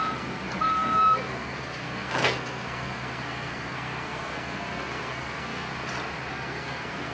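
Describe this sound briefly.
Cat 316 hydraulic excavator unloading off a trailer.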